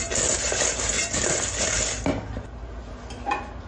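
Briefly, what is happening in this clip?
Freshly fried potato wedges tossed in a stainless steel mixing bowl: a rattling clatter with sharp clinks of potato against metal.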